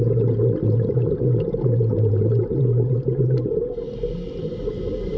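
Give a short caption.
Scuba diver breathing through a regulator, heard underwater over a steady low rumble.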